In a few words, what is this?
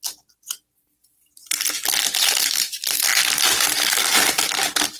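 card pack wrapper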